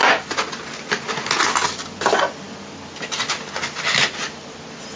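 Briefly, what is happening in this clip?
Handling noises of unpacking model parts.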